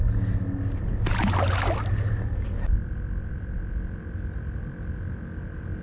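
Wind rumbling on the microphone over open water, broken by a short loud splashy burst about one and a half seconds in, as the small speckled trout is let go over the side of the kayak. After about three seconds a faint steady high note sits over the rumble.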